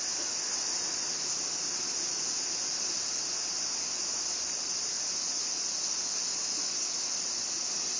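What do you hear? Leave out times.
Steady, high-pitched insect chorus.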